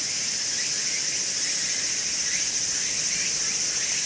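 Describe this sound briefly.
Steady, high-pitched chorus of insects, unbroken throughout.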